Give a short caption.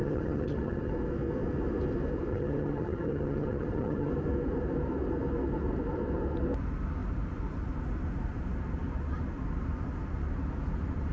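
Steady in-flight cabin noise of an Airbus A320: CFM56 jet engines and airflow, a constant low rumble with a steady hum over the first part.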